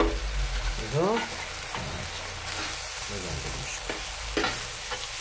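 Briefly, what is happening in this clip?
Pulled pork and sliced brisket sizzling in oil on a flat-top griddle, with the metal blades of two spatulas scraping and clacking on the plate as the meat is tossed, several sharp clanks standing out. The pork is being fried until it turns crisp.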